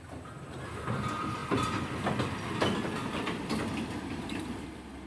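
A vehicle crossing a bridge: its sound builds, peaks two to three seconds in, then fades away, with a few sharp clanks as it rolls over the deck.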